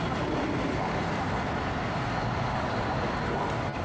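Steady low background rumble with faint voices.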